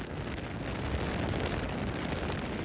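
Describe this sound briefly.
Wind buffeting the microphone on a moving boat, over the rush of water past the hull.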